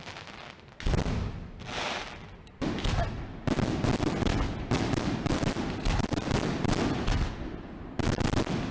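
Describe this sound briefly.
Aerial fireworks shells bursting overhead: two single loud booms with a crackle between them.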